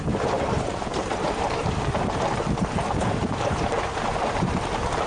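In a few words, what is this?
off-road vehicle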